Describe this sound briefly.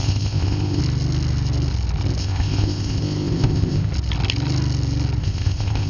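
Quad (ATV) engine revving up and down as it rides along a rough dirt trail.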